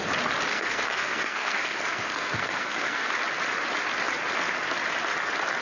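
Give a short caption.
Audience of school students applauding steadily, the clapping dense and even.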